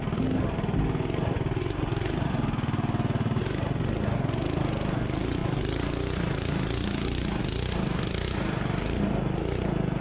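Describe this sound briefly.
Mini bike's small single-cylinder engine running under throttle, its pitch rising and falling as the throttle changes, with scattered knocks from the bike going over the trail.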